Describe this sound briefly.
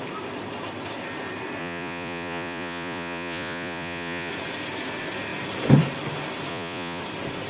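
Turkey legs and onions sizzling as they brown in a stainless steel pot.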